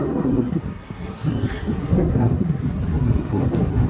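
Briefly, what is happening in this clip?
Twin-engine jet on landing approach passing low overhead.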